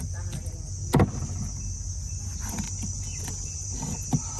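A large curved knife chopping through a fish onto a wooden block, one sharp chop about a second in, with lighter scraping taps around it. Steady high insect chirring runs underneath.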